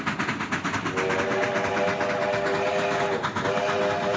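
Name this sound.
steam locomotive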